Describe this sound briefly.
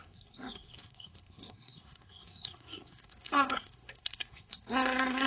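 Gentoo penguins calling.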